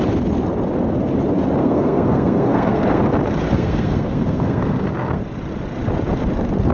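Wind buffeting the microphone of a moving vehicle, with engine and road noise underneath; the rush swells and dips a few times.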